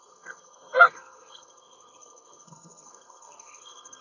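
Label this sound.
Canada goose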